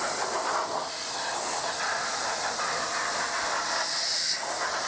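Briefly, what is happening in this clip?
Pressure-washer jet from a 40-degree fan nozzle blasting against a steel wheel and tyre: a steady loud hiss of water spray whose tone keeps shifting as the jet moves over the rim.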